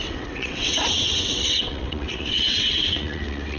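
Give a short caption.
Rhesus macaques fighting.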